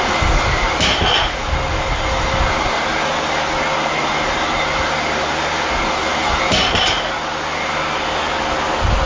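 Loaded barbell with bumper plates set down on the floor twice, each time a thud with a metallic clink from the bar and plates, with softer low knocks between. A steady hiss runs underneath.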